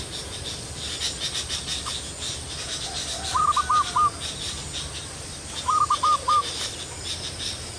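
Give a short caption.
Zebra dove (perkutut) cooing.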